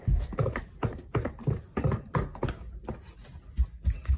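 Irregular sticky taps and clicks, about two or three a second, some with a dull thump, from homemade glue slime being mixed in a pink cup.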